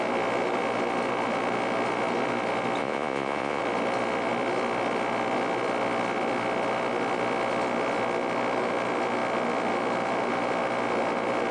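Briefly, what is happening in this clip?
Steady machine hum with several constant tones over a fine whirring noise, unchanging throughout.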